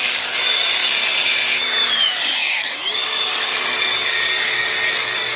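Cordless angle grinder running with a steady high whine as it grinds paint off a steel T-post. It spins down about two seconds in, then spins back up a moment later and runs on.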